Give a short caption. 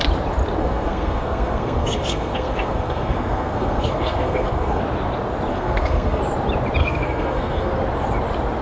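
A steady hiss of background noise, with a few faint, short chirps from small birds and a few light clicks scattered through it.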